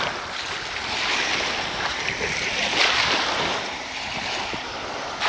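Small waves breaking and washing up onto a gravelly shore, a steady wash that surges every few seconds and is loudest near the end.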